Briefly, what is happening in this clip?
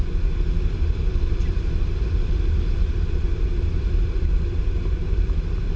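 Cessna 150's four-cylinder Continental O-200 engine and propeller droning steadily, heard inside the cabin on final approach to landing.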